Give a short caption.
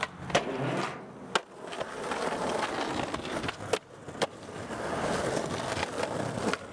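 Skateboard wheels rolling over rough asphalt, broken by about a dozen sharp clacks of the board hitting the ground.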